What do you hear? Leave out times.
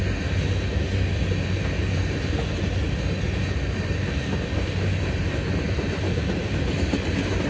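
Norfolk Southern freight train's tank cars and open-top hopper cars rolling past close by.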